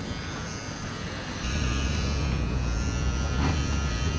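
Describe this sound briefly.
Electric hair clippers buzzing steadily as they shave a woman's head down to stubble.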